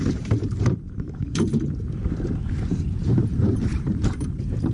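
Low wind rumble on the microphone, with a few sharp knocks against the aluminium boat.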